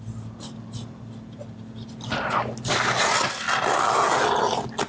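A strip of artist's tape being peeled off painting paper: after a quiet stretch, a rough ripping rasp starts about two seconds in and lasts about two and a half seconds.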